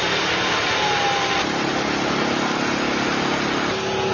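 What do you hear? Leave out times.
Heavy truck and low-loader trailer machinery running steadily.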